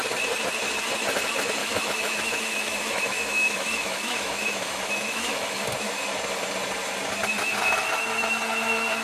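Electric countertop blender running, blending chopped pandan leaves into a green purée. Its motor note becomes steadier about eight seconds in, and it switches off near the end.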